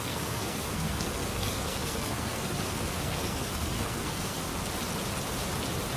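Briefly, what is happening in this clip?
Rain falling steadily.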